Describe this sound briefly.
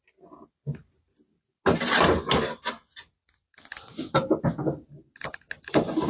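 Pliers working at the master cylinder filler caps through the floor of a 1961 Nash Metropolitan: metal clanking, knocking and scraping in irregular bursts as the caps are wrenched to get them off.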